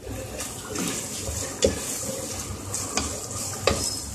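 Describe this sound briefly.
Wooden spatula stirring and scraping sliced onions and whole spices through hot oil in a pot, with a light frying sizzle. Now and then the spatula knocks against the pot.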